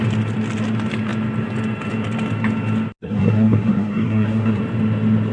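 Vehicle engine running with a steady low drone and road rattle, heard from inside the open-sided passenger vehicle as it drives; the sound cuts out for an instant a little past halfway.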